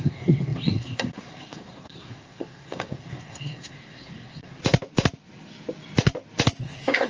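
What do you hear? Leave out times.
Pneumatic nail gun firing nails into wooden boards: a string of sharp shots, often two in quick succession, with pauses between as the gun is moved along.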